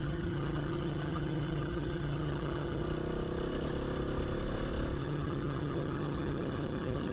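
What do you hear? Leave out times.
KTM 350 EXC-F dirt bike's single-cylinder four-stroke engine running steadily at trail pace, its pitch rising and falling gently with the throttle, over a constant low wind rumble.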